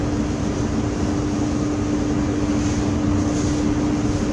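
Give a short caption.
Steady drone of a small tanker's engine under way, a low hum holding one pitch, mixed with the hiss of wind and sea.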